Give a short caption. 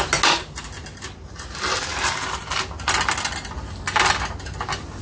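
Copper brake pipe clattering on a workbench.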